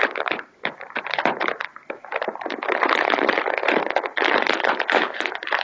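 Plastic packet of makeup remover wipes crinkling and crackling as it is handled, with a few sharp clicks among the irregular rustle.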